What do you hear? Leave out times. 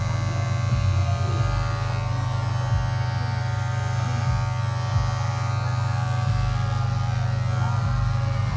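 Electric hair clippers running with a steady buzz as they shave hair off a head.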